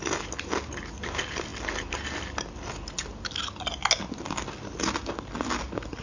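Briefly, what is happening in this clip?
Close-miked crunchy chewing of potato chips.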